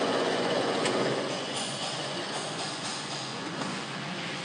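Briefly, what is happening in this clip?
Vertical milling machine with an end mill face milling a metal workpiece.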